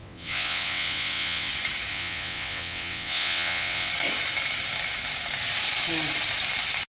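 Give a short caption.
Fish pieces sizzling as they shallow-fry in hot oil in a pan.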